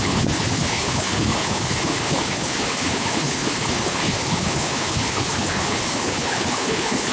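Strong waterfall pouring down a rock face into a pool: a steady, dense rush of falling water.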